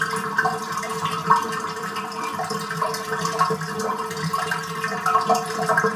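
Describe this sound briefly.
Bathtub draining: water gurgling down the drain, with a steady tone under irregular bubbling.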